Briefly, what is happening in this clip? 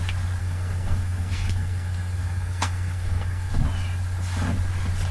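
Scattered light knocks, clicks and rustles of a person moving about and handling things, over a steady low electrical hum.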